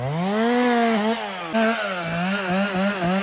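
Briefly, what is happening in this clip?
Gas chainsaw cutting through fallen saplings and branches.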